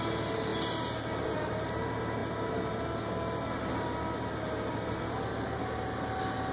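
Battery-powered Sherpa mini loader running steadily as its forks lift a sawn concrete floor slab: a whine of several pitches that drift slightly, over a constant rumble.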